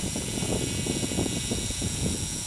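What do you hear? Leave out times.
Thunder Tiger Innovator MD-530 radio-controlled model helicopter flying: a steady high whine from its motor and rotors, shifting up and down in pitch as it moves about.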